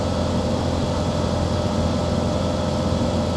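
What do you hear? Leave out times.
Light airplane's engine and propeller droning steadily in a climb, with a constant low hum and a steady mid-pitched tone.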